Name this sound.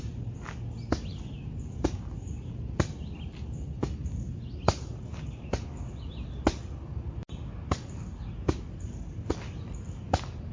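snaps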